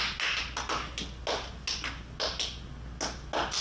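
A few people clapping by hand, sparse and not in step, about three claps a second.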